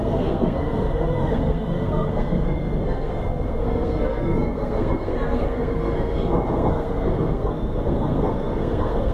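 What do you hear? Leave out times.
Interior running noise of a CSR electric multiple unit: a steady rumble of wheels on rail with a constant electric whine.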